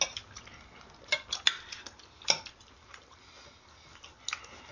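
Knife and fork scraping and clinking against plates while a steak is cut, with about five sharp clinks spread through the stretch.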